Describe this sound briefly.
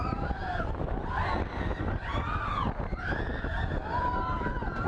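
Mine-train roller coaster running along its track with a steady rumble, heard from a seat on the train.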